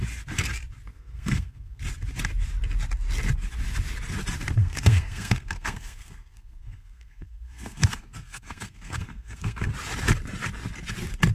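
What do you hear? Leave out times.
A stiff pressed-felt underdash cover panel being handled and pushed into place. It scrapes and rubs against the plastic trim and carpet.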